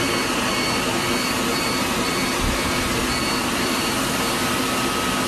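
Laser hair-removal machine running: a steady whooshing hiss from its cooling system, with a faint high beep repeating at an even pace as the handpiece fires.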